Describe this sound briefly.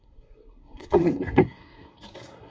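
Firewood and kindling knocking and scraping as sticks are shifted by hand inside a wood-fired dome oven, a few separate wooden clatters.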